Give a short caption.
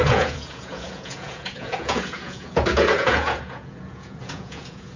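Kitchen handling sounds: dishes and utensils clattering and knocking.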